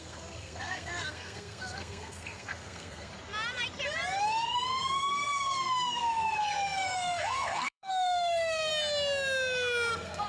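Fire truck siren sounding one long wail: it rises for about two seconds, then falls slowly and cuts off abruptly near the end, with a split-second break partway through. Crowd voices are heard before it.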